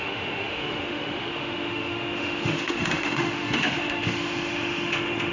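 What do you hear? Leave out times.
Solder wire extrusion machine running with a steady hum made of several held tones.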